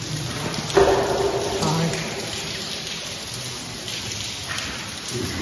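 Water dripping and trickling in a mine tunnel, a steady hiss of falling drops.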